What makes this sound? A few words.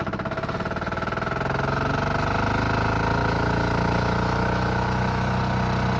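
air compressor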